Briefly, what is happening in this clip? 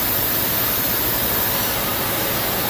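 Chiron FZ 15K S five-axis machining center running with a steady hum.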